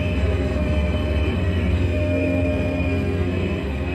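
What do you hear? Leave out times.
Steady, loud machinery drone from a running PE stretch-film cast extrusion line: its extruder drive motors, gearboxes and cooling fans run together as an even rumble with a few held hum tones over it.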